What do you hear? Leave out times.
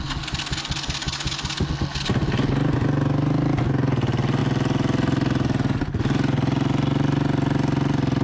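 Honda ATC 200ES three-wheeler's single-cylinder four-stroke engine running just after starting.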